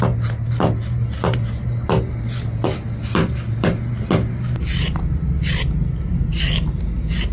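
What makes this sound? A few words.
stick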